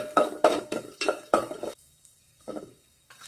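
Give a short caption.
Wooden spatula stirring coconut pieces and cashews frying in ghee in an aluminium pan: quick scraping and clinking against the metal, which rings.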